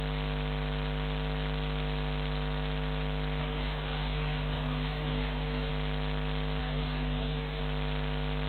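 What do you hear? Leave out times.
Steady electrical mains hum with a constant hiss, the low buzz and its overtones unchanging throughout.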